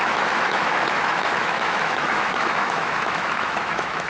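Audience applauding: a dense patter of many hands clapping that tapers off slightly toward the end.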